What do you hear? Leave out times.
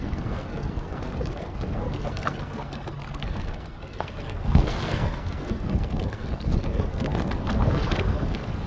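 Wind buffeting the microphone, gusting up and down, with sea water washing against the rocks.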